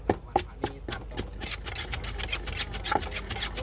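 Pestle working a salad in a mortar: a few separate knocks, then from about a second and a half in a quick, steady run of strokes with a scraping sound.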